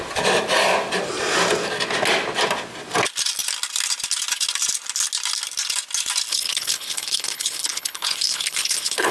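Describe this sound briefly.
Plastic clip-on inner cover of an electric meter being worked loose by hand: plastic rubbing and scraping against the meter base, with sharp clicks from the tabs.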